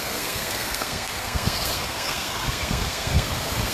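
Wind rumbling and buffeting on the microphone over a steady outdoor hiss, with irregular low thumps that get stronger in the second half.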